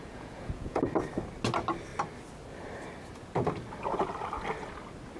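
A metal-shafted paddle being handled and used in a jon boat: several sharp knocks and clunks against the boat, with a short swish of water about three and a half seconds in.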